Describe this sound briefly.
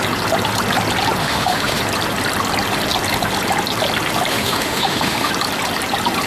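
Small garden fountain's water trickling and splashing steadily onto pebbles, with many little drips and splashes.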